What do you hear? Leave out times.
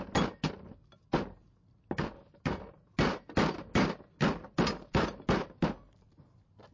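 Heavy cleaver chopping lemongrass stalks on a thick round wooden chopping block.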